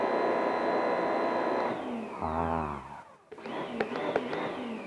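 Electric motor of a snow-foam sprayer running steadily with a whine, then switched off about two seconds in, its whine falling in pitch as it winds down.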